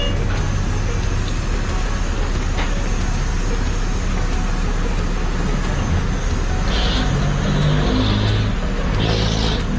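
Steady rumble of vehicle engines and road traffic close by, with a few short hisses about six and a half to nine and a half seconds in.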